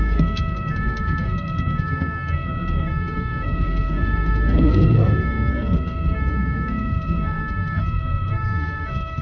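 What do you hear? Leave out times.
Ambulance siren in two-tone mode, alternating between a high and a low note, heard from inside the moving ambulance over the low rumble of its engine and tyres on the road.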